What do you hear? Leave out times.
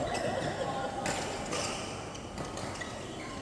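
Badminton rally in a large, echoing hall: rackets striking the shuttlecock in sharp, irregular cracks, with players' voices and calls coming and going between the hits.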